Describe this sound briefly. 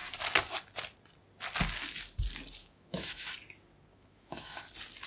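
Plastic cling film crinkling as it is folded over and pressed around a lump of tart dough by hand.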